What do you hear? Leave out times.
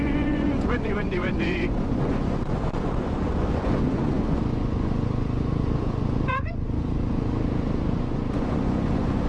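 Husqvarna 701 supermoto's single-cylinder engine pulling along an open road, its pitch rising and falling as the rider works through the throttle and gears.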